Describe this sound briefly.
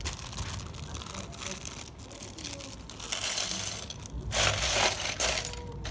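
Loose Lego bricks clattering as they are poured from a crinkling plastic bag into a plastic storage box and stirred by hand, in several irregular bursts.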